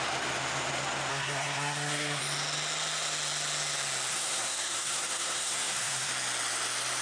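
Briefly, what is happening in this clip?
Turbocharged diesel Pro Farm pulling tractors running flat out against a weight-transfer sled.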